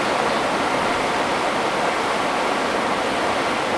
土坂吊橋, Daren Township, Taitung County - Beside the suspension bridge
Beside the suspension bridge, traffic sound, Bird call, Stream sound
Zoom H2n MS+XY